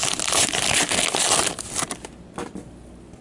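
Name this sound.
card pack wrapper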